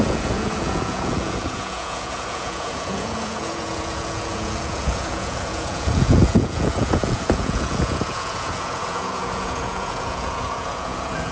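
1986 Ford F-150 bullnose V8 idling steadily with the hood up. A brief burst of low thumps comes about six seconds in.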